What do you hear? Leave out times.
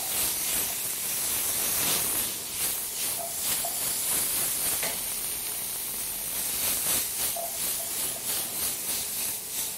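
Diced zucchini and pancetta frying in oil in a small non-stick pan.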